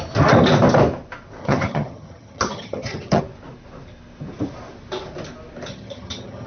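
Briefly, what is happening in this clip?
Folded bicycle frame and wheels being shifted around inside a hard plastic suitcase: irregular clicks, knocks and rattles of metal parts against the case, with a few louder rattling spells.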